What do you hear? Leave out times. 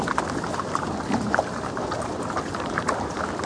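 Wild boars crunching acorns and snuffling as they root in the soil.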